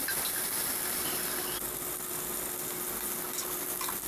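Chopped onion sizzling gently in oil in a nonstick kadai over low heat, with scattered light taps and scrapes of a spatula stirring it.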